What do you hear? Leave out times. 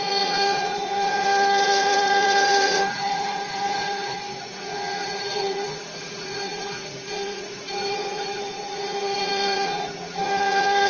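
CNC router spindle running with a steady high whine while its bit carves a wooden blank turned on the machine's rotary axis.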